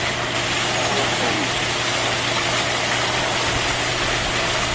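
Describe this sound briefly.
Steady mechanical hum over a constant background hiss, with no clear changes.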